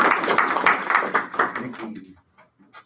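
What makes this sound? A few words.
applause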